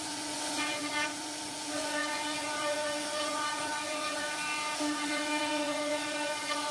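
CNC router spindle running at a steady pitch as its carving bit cuts a relief pattern into a wooden panel, a constant whine over the hiss of cutting.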